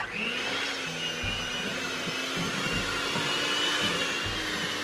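Electric hand mixer switched on, its motor whining up to speed almost at once and then running steadily as the beaters cream butter and sugar.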